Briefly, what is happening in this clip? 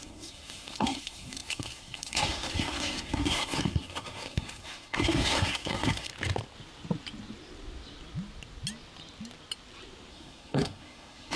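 Hands tossing salted eggplant slices in a wooden bowl: irregular rustling with a few knocks.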